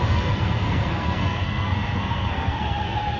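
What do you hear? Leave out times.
Shanghai Metro Line 13 train pulling into the underground platform and slowing: a steady low rumble with a motor whine that dips slightly in pitch.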